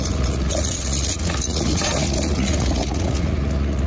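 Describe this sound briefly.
A vehicle engine running steadily at idle, with irregular metallic clinking and crunching over it.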